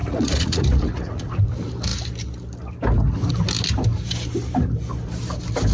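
Boat engine idling with a steady low hum, with scattered knocks and bumps from handling, one sharp knock about a second in.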